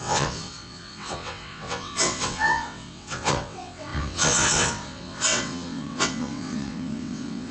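A spatula scraping and knocking against a skillet while fried rice is stirred and turned, as a run of separate clicks and knocks with a loud quick cluster a little past the middle. A steady low hum comes in about two-thirds of the way through.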